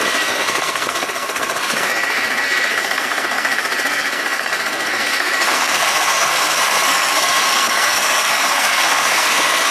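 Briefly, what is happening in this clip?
A CMV-22B Osprey tiltrotor's turbine engines and rotors running: a heavy, low, steady noise that cuts off abruptly part-way through, leaving a steady high turbine whine over a hiss.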